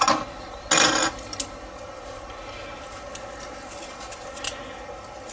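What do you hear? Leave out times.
Small metal and plastic parts of a scale-model wire-spoke wheel clicking and ticking as the loose spoke pins are pressed and shifted into line by hand.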